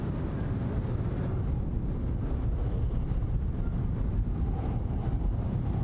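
Steady low rumble and rushing noise of a moving train carriage, heard from inside.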